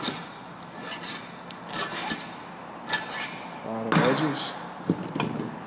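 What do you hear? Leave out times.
Heavy-gauge wire being wrapped around a homemade metal jig with pliers.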